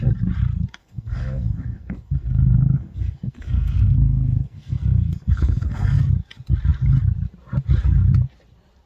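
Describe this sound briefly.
Lions growling as they feed at a kill.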